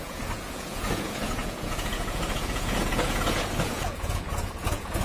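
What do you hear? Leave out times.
Farm tractor's diesel engine running steadily while driving along a muddy track.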